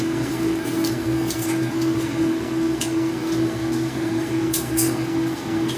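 Steady low hum with a few light clicks and taps from plates and spoons as people eat at a table.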